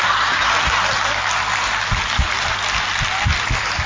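Audience laughter fading away after a joke, heard as a low wash of many voices, with a few soft low thumps.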